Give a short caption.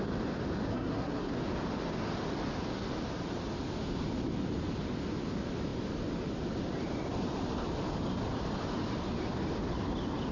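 Ocean surf washing on a beach, mixed with wind rushing over the microphone: a steady, even rush with no distinct events.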